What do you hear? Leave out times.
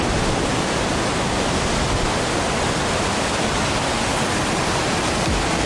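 Steady wash of ocean surf breaking on the beach.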